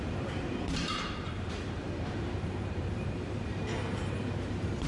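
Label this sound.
heavy bag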